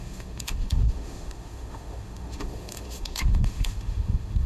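Handling of a baitcasting rod and reel: a few sharp metallic clicks, two about a second in and three more past the three-second mark, over low rumbling thumps from movement.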